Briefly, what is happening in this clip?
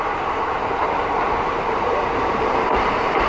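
JR Hokkaido KiHa 54 diesel railcar pulling slowly into a station, its engine running and growing louder as it comes closer.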